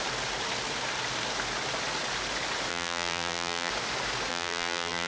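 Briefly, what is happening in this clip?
A small waterfall and stream rushing steadily.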